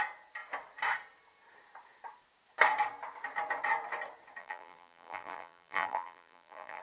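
Sheet-metal clanks and rattles from a patio heater's reflector hood and mesh emitter screen being handled and lined up: a few separate knocks and a longer spell of ringing clatter.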